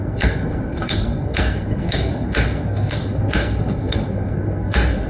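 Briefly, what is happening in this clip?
Hand-operated manual tufting gun clicking with each squeeze of its handles as it punches yarn into the backing cloth.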